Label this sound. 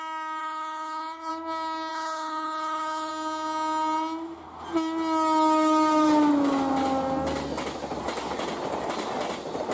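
train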